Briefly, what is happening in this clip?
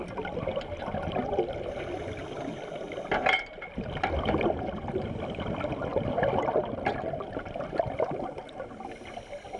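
Muffled underwater water noise heard through a GoPro's waterproof housing.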